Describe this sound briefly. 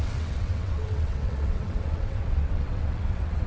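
A steady low rumble with a noisy haze above it, slowly growing louder, with a few faint scattered held tones. It is an ambient field-recording-like bed.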